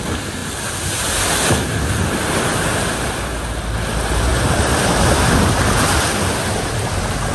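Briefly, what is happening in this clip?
Saloon car driving through a flooded ford, its wheels throwing up spray.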